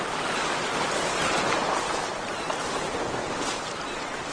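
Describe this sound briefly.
Sea surf and wind on the shore.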